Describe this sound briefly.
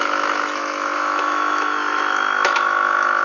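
Capsule coffee machine (Nescafé Dolce Gusto type) brewing a cup: its pump running with a loud, steady hum and whine while coffee streams into the cup.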